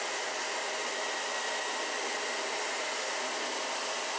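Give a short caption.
Handheld hair dryer switching on and running steadily, blowing hot air onto a screen-repair patch to activate its heat-sensitive adhesive. A faint steady high whine rides over the rush of air.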